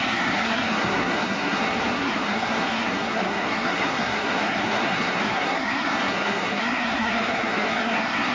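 ÖBB class 1116 Taurus electric locomotive hauling a Railjet away from the platform at low speed. Its traction equipment gives a steady electric hum with a fainter whine that falls in pitch about half a second in, over a constant rolling noise.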